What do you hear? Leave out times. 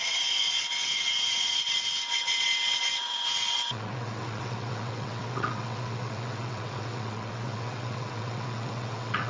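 Bowl gouge cutting the spinning wall of a large, very hard, dry pecan bowl on a wood lathe.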